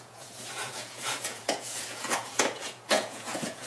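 Cardboard shipping box being cut and pulled open by hand: a string of short scrapes and rustles of cardboard and packing tape.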